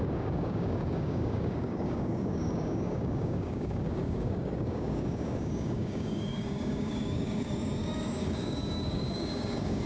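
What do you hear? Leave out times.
JetCat P120 model jet turbine starting up.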